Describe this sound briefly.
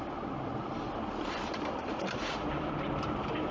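Steady car road and engine noise heard from inside the cabin.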